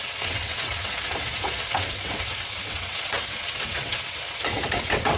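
Steady frying sizzle, with a wooden spatula stirring a thick onion and sour cream sauce in a frying pan, scraping and tapping against the pan. The taps come a couple of times early on and crowd together, loudest, near the end.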